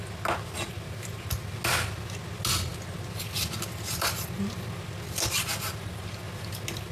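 A knife knocking on a chopping board in a few separate, uneven strokes, the two loudest about one and a half and two and a half seconds in, over a steady low hum.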